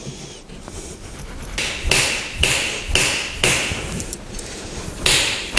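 Butt of a hammer's new hardwood handle struck down on an anvil, seating the steel head onto the handle. It gives seven sharp knocks, each with a brief metallic ring: a run of four about one and a half seconds in, then three more near the end.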